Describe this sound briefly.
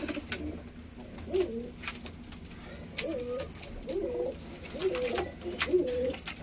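Domestic pigeons cooing again and again, several birds overlapping, with occasional short wing flutters and clicks.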